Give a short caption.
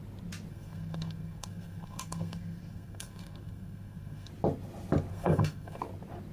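Light clicks and knocks from a vintage Garcia Mitchell 300 spinning reel being handled.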